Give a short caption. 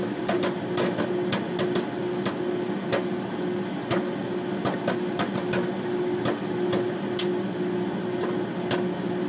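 Microwave oven running with a steady hum while the kernels in a bag of microwave popcorn pop.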